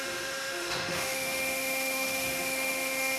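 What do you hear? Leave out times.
Ercolina CNC mandrel tube bender working through a bend cycle. Its steady motor whine changes pitch each time a new stage starts, with sharp mechanical clunks at each change.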